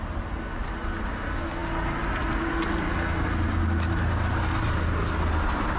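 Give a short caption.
A car engine running close by.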